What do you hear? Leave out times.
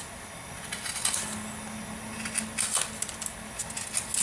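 Carving knife whittling a small hand-held wooden carving.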